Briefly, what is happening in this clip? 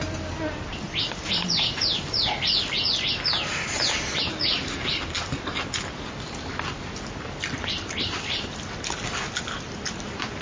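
Eating by hand: wet squishing of rice and curry being mixed, and sharp smacking clicks of chewing.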